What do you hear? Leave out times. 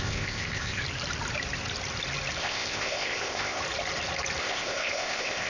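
Small woodland brook babbling and splashing over rocks in a little cascade, a steady rush of water with fine splashy detail.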